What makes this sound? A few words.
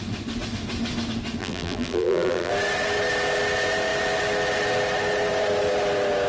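steam whistle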